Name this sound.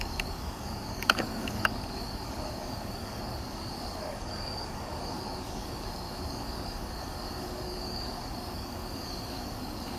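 crickets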